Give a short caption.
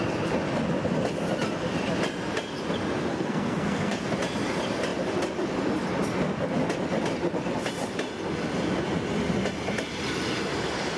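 ET2M electric multiple unit running past close by, its wheels clicking over the rail joints with a steady rumble.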